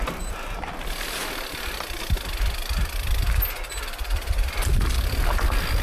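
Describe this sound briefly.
Mountain bike descending a dirt singletrack: a steady rumble of wind on the microphone, with the tyres on the loose dirt and the bike rattling and clicking over bumps.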